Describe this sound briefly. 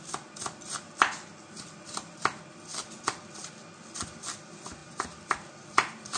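Chef's knife chopping red onion fine on a wooden cutting board, the blade knocking sharply on the board.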